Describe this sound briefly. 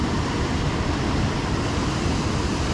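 Steady, deep rush of water spilling through the gates of a small dam and running over the rocks of the stream below.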